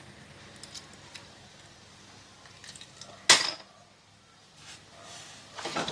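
Die-cast toy cars clinking: one sharp clack about three seconds in as a car lands on a pile of other toy cars, then a spell of clattering near the end, with a few light clicks before.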